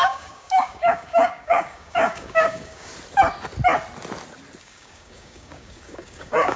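Beagle hound baying: a long wavering bay, then a quick run of short barks, then a pause and another bout of barking near the end.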